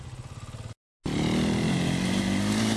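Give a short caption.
Off-road enduro motorcycle engines. First a bike runs at a distance.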